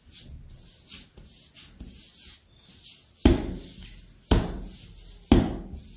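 Hands working a log of soft bread dough on a floured steel worktop: a soft rubbing as the palms slide over the dough, then three dull pats about a second apart, the loudest sounds, as the hands press the dough into shape.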